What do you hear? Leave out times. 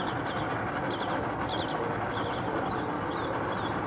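Twin V250 outboard motors running at low speed with a steady rumble as the boat moves off from the dock.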